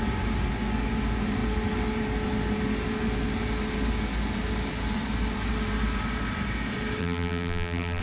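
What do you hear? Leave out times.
A steady mechanical drone.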